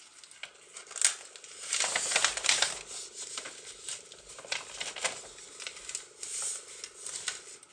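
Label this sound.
paper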